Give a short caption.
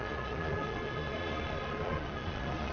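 Busy street traffic noise with car horns honking.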